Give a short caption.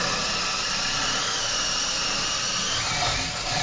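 Cordless drill running at speed, driving a long drill bit through a wooden wall stud.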